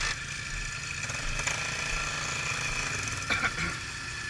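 ATV engines running at low speed, with a steady high whine above the low engine rumble and a few short clatters about three and a half seconds in.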